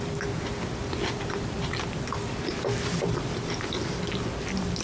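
Close-miked chewing: a person eating a mouthful of food, with soft wet mouth clicks and smacks scattered through.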